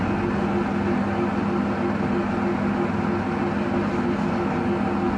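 Steady machine hum with a few held low tones under a faint hiss: the room's background noise.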